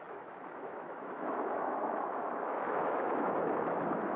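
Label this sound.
rushing noise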